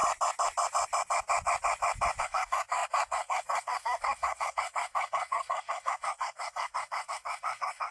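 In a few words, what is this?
model locomotive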